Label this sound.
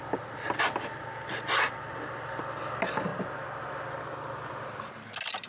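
metal skewer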